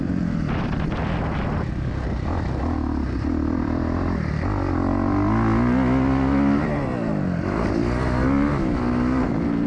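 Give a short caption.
Motocross dirt bike engine under hard throttle on the track, its pitch repeatedly climbing as it revs up.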